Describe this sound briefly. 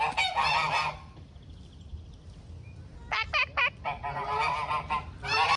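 Domestic grey goose honking in bouts of fast, harsh calls.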